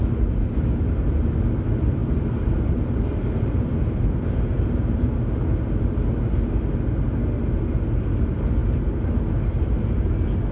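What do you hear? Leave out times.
Car cruising at highway speed, heard from inside the cabin: a steady low rumble of tyre and engine noise.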